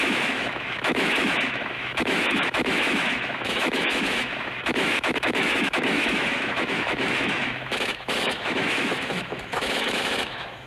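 Sustained automatic gunfire in long bursts with several brief breaks.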